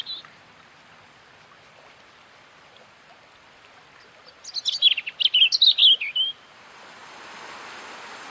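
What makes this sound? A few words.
songbird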